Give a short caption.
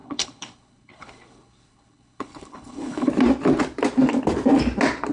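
Hard plastic knocking and clicking as a Bissell StainPro carpet cleaner's clean-water tank is handled and pressed onto its housing.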